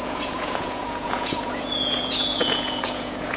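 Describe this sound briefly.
Tropical rainforest insects keep up a steady high-pitched drone.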